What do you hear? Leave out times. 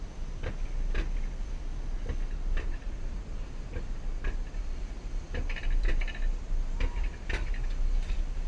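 Alpine coaster cart rolling down its metal rails.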